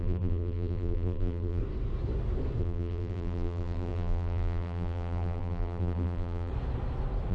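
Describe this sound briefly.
Riding noise on a GoPro while cycling on a paved bike path: wind rushing over the microphone and tyres rolling, a steady low rumble with a constant hum.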